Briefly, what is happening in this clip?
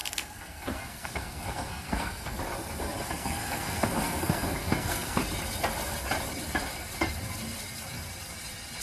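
Steam locomotive at work.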